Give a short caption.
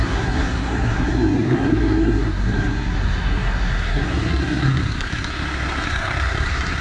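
B95 backhoe loader's diesel engine running close to the microphone while the front loader works the ground, its pitch rising and falling with changing engine speed.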